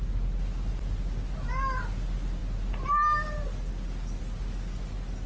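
Domestic cat meowing three times, short calls that rise and fall in pitch, the middle one the loudest; the meows come across as the cat saying "no".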